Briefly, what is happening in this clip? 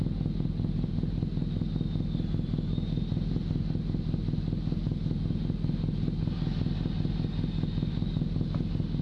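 Steady low drone of heavy machinery running close by, a constant hum that does not change in level, with a faint high whine above it.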